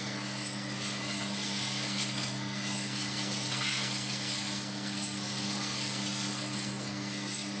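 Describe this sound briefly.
8-head ampoule filling machine running: a steady hum with continuous mechanical rattling from its moving parts.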